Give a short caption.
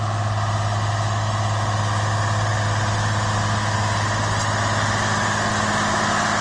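Torpedo 9006A Special tractor's air-cooled diesel engine running steadily under load, pulling a three-furrow plough.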